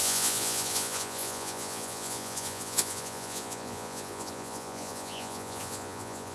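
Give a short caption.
A hen rustling and scuffling in the straw of a nest box and shifting her feathers as she gets up off her eggs, with irregular bursts of rustling throughout.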